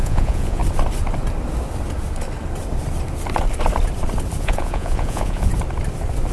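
A bicycle rattling and clicking unevenly as it rolls over asphalt, with wind buffeting the microphone as a low rumble.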